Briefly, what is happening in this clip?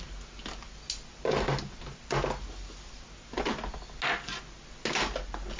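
Stamping supplies being handled and set down on a craft table: irregular clacks and taps of clear acrylic stamp blocks, plastic ink pad cases and thin metal dies, coming in small clusters with short quiet gaps.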